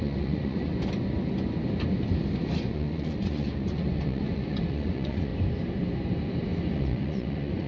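Steady cabin rumble of a jet airliner taxiing on the apron, with a faint high engine whine held on one pitch and a few light rattles.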